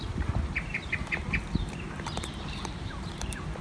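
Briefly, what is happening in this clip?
Wallaby crunching and chewing a raw carrot, with irregular crisp bites and clicks.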